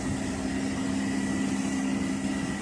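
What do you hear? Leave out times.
Steady machine drone from auxiliary power equipment serving a parked Airbus A400M whose propellers are stopped. It is a constant low two-note hum with a faint high whine above it.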